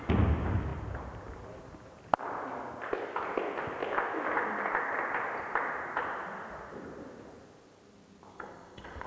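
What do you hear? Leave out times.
Table tennis doubles rally on a wooden sports-hall floor.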